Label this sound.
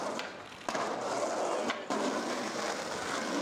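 skateboard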